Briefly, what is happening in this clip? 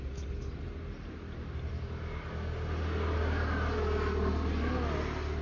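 A car passing on the street.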